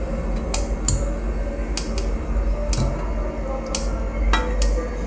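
A spatula clicking and scraping against the inside of a wok as saucy food is pushed out into a bowl: about nine short, sharp ticks, irregularly spaced, over a low steady hum.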